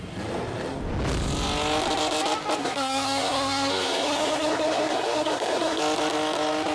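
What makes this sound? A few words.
drift car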